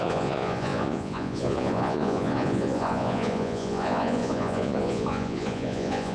köln, breite str, post - post office, awaiting service
26.01.2009 14:30
postfiliale, wartende menschen, gespräche, gemurmel /
post office, people waiting, talks and muttering